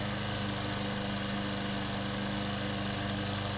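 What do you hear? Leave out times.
Troy-Bilt TB230 21-inch walk-behind mower with a Briggs & Stratton engine running steadily at mowing speed.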